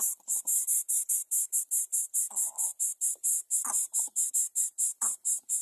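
Insect chirping in a fast, even, high-pitched pulse, about five or six chirps a second. Four short, lower sounds that drop in pitch break in at intervals.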